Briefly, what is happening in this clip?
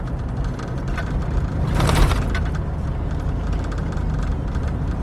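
Steady engine and road noise heard from inside the cab of a 2003 Chevy Tahoe at about 30 mph.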